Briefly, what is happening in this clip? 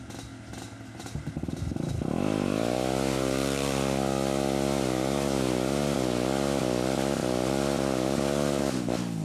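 ATV engine revved hard and held high while the quad is stuck in deep mud, wheels spinning.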